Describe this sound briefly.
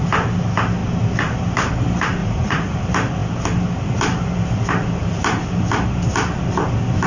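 A kitchen knife slicing vegetables on a cutting board.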